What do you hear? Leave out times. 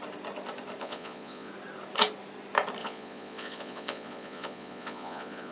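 Hand screwdriver driving a small screw into a scissor jack's metal frame: faint scattered clicks and ticks of metal on metal.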